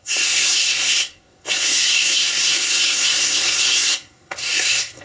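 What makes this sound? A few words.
aerosol spray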